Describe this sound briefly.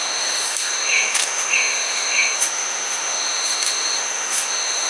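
Tropical forest insects calling: one holds a steady, high-pitched buzz while another chirps in short, regular pulses, over an even background hiss.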